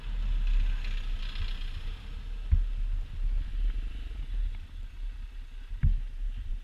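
Small motorcycle on the move, its engine running under a heavy rumble of wind on the onboard camera's microphone. Two sharp knocks come about three seconds apart.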